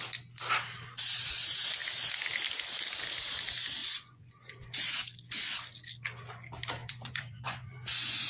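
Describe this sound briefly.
Aerosol can of Herculiner bed liner spraying in bursts: a few short spurts.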